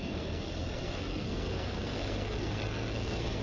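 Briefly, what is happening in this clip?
Twin-cylinder motorcycle engine running steadily while riding on the road, with heavy wind rush over a helmet-mounted microphone.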